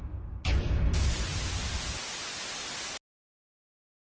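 A low rumble, then a sudden burst of loud, even hissing static about a second in that cuts off abruptly after about two seconds, leaving dead silence.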